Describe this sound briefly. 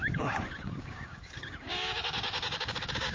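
Emperor penguin chicks whistling in short, wavering trilled calls again and again.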